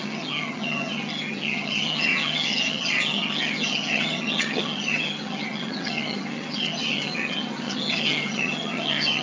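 Many small birds chirping continuously, short rapid calls overlapping one another, over a steady low hum.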